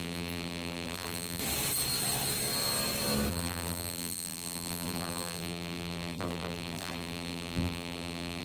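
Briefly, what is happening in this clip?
Rigid foam pieces handled in a workshop, with a few light knocks over a steady hum.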